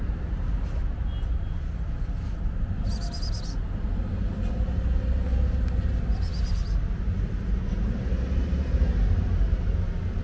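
Outdoor street background: a steady low rumble, with a couple of short high bird chirps about three and a half and six and a half seconds in.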